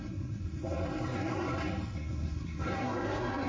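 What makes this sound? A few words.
train horn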